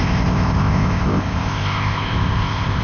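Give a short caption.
Engine of a 2017 Hustler 52-inch zero-turn mower running steadily.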